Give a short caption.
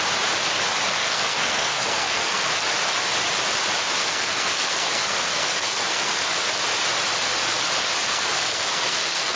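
Bushkill Creek's flowing water: a steady, unbroken rush.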